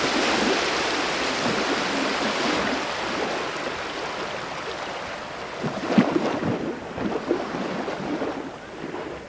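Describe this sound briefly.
Water lapping and splashing gently at the sea surface, with wind noise on the microphone.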